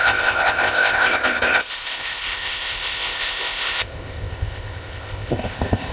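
Outdoor background noise from short clips cut together: a steady low rumble under a hiss, changing abruptly about two seconds in and again about four seconds in.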